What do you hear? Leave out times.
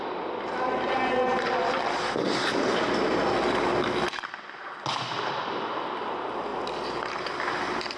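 Hockey skates scraping and carving on rink ice, with a few sharp knocks.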